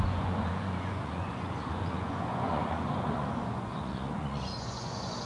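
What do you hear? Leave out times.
Garden ambience.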